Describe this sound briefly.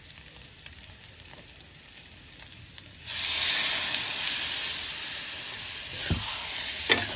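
Metal spatula scraping and clacking against a steel wok as tofu and potato cubes fry.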